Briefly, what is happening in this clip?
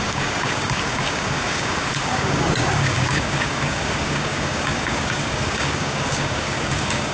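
A metal spoon clinking and scraping against a cut-glass bowl as spices are mixed in, with sharp clinks scattered throughout, over a steady hiss.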